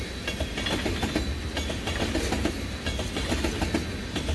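Loaded freight tank cars rolling past close by: a steady low rumble of wheels on rail, with scattered clicks as the wheels pass over rail joints.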